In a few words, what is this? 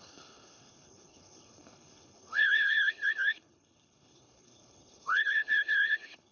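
whistling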